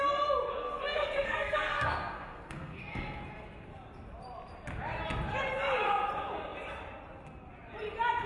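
Basketball game sounds in a large gym: a ball bouncing on the hardwood floor, with voices calling out in several stretches over it, echoing in the hall.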